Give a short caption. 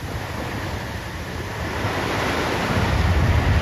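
Small ocean waves breaking and washing up a sand beach.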